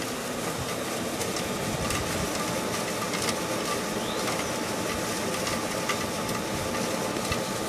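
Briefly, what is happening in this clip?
Window air conditioner running: a steady whirring noise with a faint steady hum.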